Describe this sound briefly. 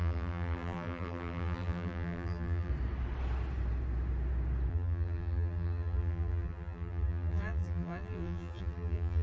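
Steady low rumble of a car's engine and tyres on the road, heard from inside the moving car's cabin.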